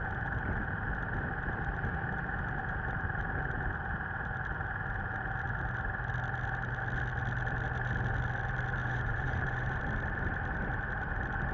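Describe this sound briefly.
Steady engine, wind and road noise of a motorcycle riding at a constant speed, with trucks passing close alongside.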